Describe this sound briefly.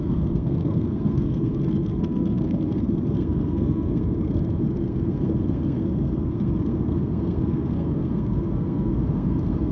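Steady engine and airflow noise inside the cabin of a Boeing 737-800 in its climb after takeoff, its CFM56-7B turbofans and the rushing air making an even, low-heavy noise that does not change. A thin steady tone sits above it.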